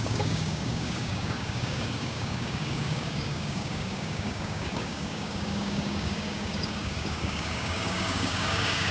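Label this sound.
crossing bell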